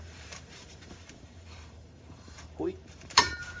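A steady low hum, then one sharp click about three and a half seconds in from the wrench and socket working a driveshaft bolt.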